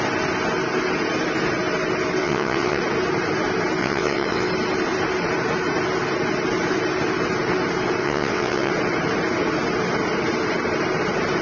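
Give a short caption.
Straight-line steel wire drawing machine running at speed: its drawing-block capstans and drive motors give a steady, even drone with a couple of held hum tones.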